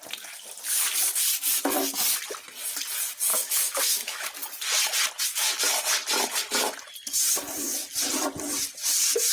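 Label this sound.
rubbing cement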